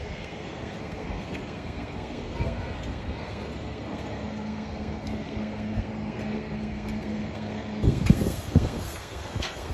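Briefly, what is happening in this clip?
Sea waves breaking and washing over a pebble beach, with wind on the microphone.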